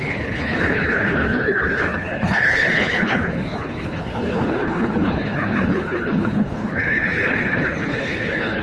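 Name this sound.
horse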